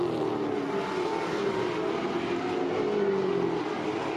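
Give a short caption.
A field of late model stock cars racing around a short oval, their V8 engines running at racing speed. Several engine notes overlap, each sweeping down and back up in pitch again and again as the cars circle the track.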